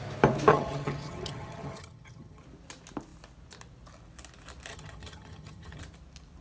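Two sharp knocks about half a second in, then the foil wrapper of an instant coffee sachet crinkling with many small crackles and clicks as it is handled and opened.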